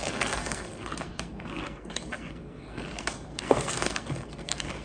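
Hand-cooked O'Donnell's sea salt crisps being crunched and chewed, with the crisp bag crinkling, as faint irregular crackles.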